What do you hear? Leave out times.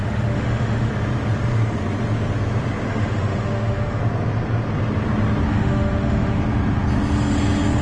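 ASV RT-40 track loader's diesel engine running steadily.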